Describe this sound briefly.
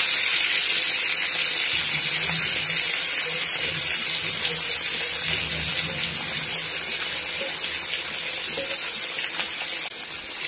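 A whole block of paneer frying in hot oil in a kadai: a steady sizzle that slowly gets quieter.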